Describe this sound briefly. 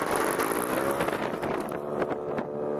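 Single-cylinder SC 91 four-stroke glow engine of a radio-control model plane running at high throttle, driving a three-blade prop.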